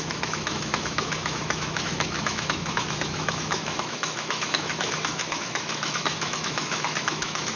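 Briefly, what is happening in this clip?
Shod hooves of a singlefooting gaited horse, a Tennessee Walker, on asphalt: a fast, even clip-clop that keeps up throughout. A steady low engine hum runs underneath.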